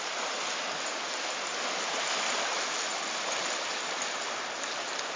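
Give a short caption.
Small river waves washing over a pebble-and-rock shore: a steady hiss of moving water.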